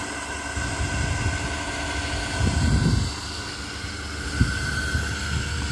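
Wind buffeting the microphone in gusts, a low uneven rumble that swells about two and a half seconds in, with a faint steady high tone beneath it.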